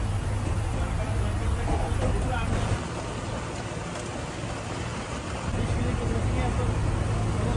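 Steady road noise heard from inside a vehicle driving at speed: a low engine and tyre rumble with a hiss of road and wind noise. It dips a little in level about two and a half seconds in and rises again about three seconds later.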